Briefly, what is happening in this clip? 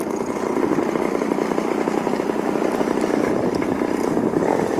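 Gasoline engine and propeller of a Hangar 9 Cap 232 80-inch RC aerobatic plane running steadily as the plane taxis.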